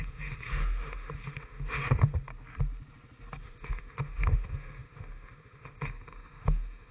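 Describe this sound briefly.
Honda FourTrax 300 ATV engine idling steadily.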